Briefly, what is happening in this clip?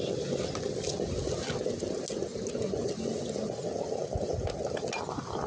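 Steady rushing, bubbling water sound with a few sharp clicks and snaps.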